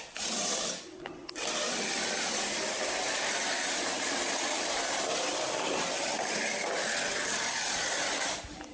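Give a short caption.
Small electric gear motors of a homemade four-wheeled RF-controlled robot car whirring as it drives.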